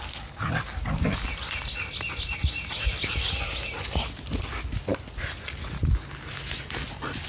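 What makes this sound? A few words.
animal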